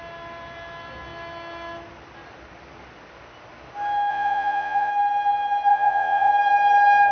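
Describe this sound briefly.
A train horn sounds faintly.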